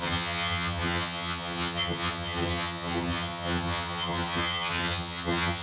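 A hand tossing crisp fried kara boondi (gram-flour pearls) with chilli powder in a glass mixing bowl: an irregular run of rattling, rustling sweeps with light clinks against the glass.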